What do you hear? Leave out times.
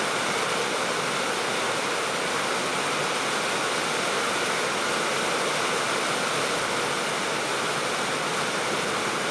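Steady rain falling on clay-tiled roofs and trees: an even, unbroken hiss.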